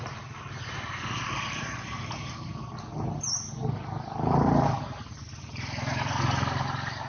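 Outdoor ambience with a steady background hiss, two short high chirps about four seconds apart, and a brief low rumble in the middle.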